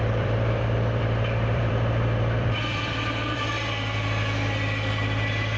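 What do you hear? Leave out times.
Tractor engine running steadily to drive a circular saw bench, with a strong low hum.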